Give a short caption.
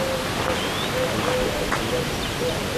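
Birds calling faintly.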